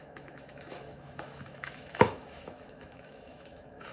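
Stiff cardboard box being pried and torn open by hand, with scattered small crackles and one sharp snap about two seconds in.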